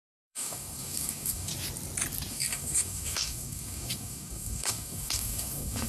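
Scattered sharp clicks or knocks, about five in all, irregularly spaced over a low steady rumble, after a moment of dead silence at the start.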